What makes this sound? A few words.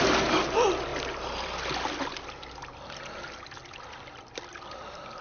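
water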